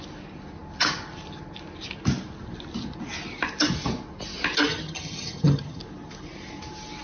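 Kitchen knife cutting down through soft feta cheese, the blade knocking on the cutting board about seven times, sharp single knocks at uneven intervals of roughly a second.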